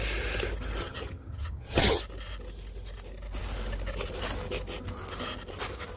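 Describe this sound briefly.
Footsteps crunching and rustling through dry fallen leaves, irregular and uneven.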